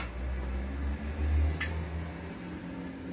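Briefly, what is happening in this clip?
A few light clicks and clinks of kitchen dishes and utensils over a steady low hum.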